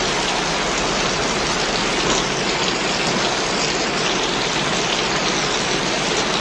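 Steady rushing noise of water, like a stream or heavy rain, briefly cutting out just after the start.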